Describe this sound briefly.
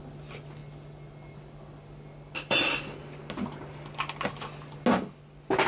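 Long bar spoon stirring ice in a tall glass of gin and tonic.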